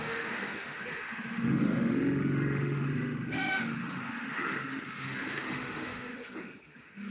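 Motor vehicle engines running in passing road traffic, a steady hum that rises and falls, with a short high toot about three seconds in.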